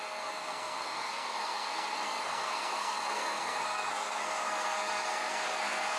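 Electric heat gun running steadily: a rush of blown hot air with a faint steady hum, growing gradually louder. It is warming cold vinyl dirt bike graphics so they soften enough to bend and stick.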